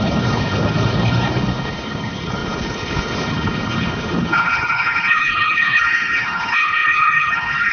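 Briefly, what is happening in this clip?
Road traffic noise with a vehicle engine hum.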